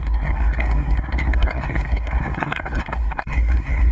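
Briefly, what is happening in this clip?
Wind buffeting the microphone of a camera riding on a mountain bike: a loud, constant low rumble, with frequent knocks and rattles from the bike over rough trail.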